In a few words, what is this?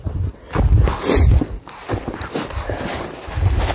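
footsteps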